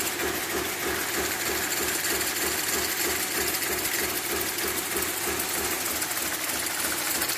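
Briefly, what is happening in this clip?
Double aerosol-can-bottom production line running at speed, 400 bottoms a minute on each of its two lines: a continuous mechanical hum with a fast, even beat from the press and conveyors.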